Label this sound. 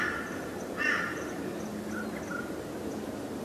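crow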